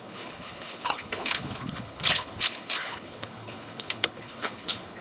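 3/8-inch-drive ratchet with a 10 mm socket on an extension, clicking in short irregular runs as the thermostat housing bolt is worked loose, with metal tools scraping. A louder knock comes near the end.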